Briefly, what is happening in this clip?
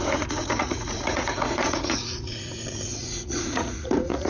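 Hard plastic toy figures handled close to the microphone, clicking and scraping against each other and the table in quick irregular knocks and rubs.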